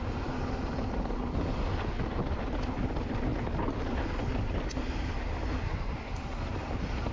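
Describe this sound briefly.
Santa Cruz Bronson carbon mountain bike descending a dirt and rock trail at speed: steady wind rush on the microphone over tyre noise, with occasional knocks and rattles from the bike.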